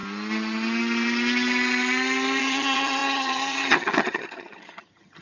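An RC flying-wing plane's propeller motor running up, its whine rising steadily in pitch for about four seconds. Then a sharp crack cuts it off, followed by a few scattered knocks.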